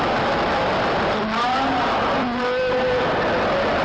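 A man's voice over a public-address system, nearly buried under loud, steady rushing noise. The voice comes through faintly between about one and a half and three seconds in.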